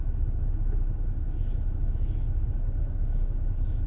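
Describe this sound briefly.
Steady low road-and-tyre rumble inside a moving car's cabin.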